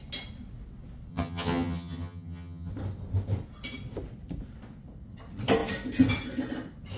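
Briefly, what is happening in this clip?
Kitchen knife chopping raw turnip on a plastic cutting board.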